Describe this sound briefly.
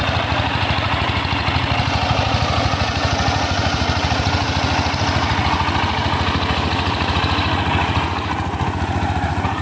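Two-wheel power tiller's single-cylinder diesel engine running steadily while the tiller is stuck in deep mud.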